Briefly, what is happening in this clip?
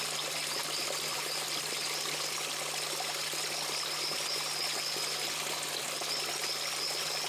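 Small forest stream splashing steadily over rocks in a little cascade.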